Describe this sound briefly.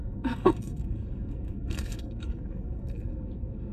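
Close-miked eating sounds of chicken wings and fries being chewed.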